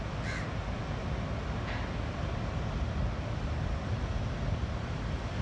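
Crows cawing: a couple of caws right at the start, another about one and a half seconds in, and a faint one near the end, over a steady low rumble.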